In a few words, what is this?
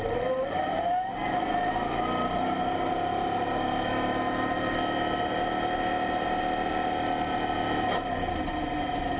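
race car engine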